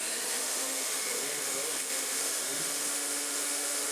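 A Fabiano 500-watt mixer grinder motor running loudly with an empty jar, a steady high motor whine. The whine dips for a moment just after the start and picks back up as the speed knob is turned.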